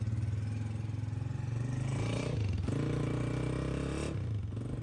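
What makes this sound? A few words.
motorcycle engine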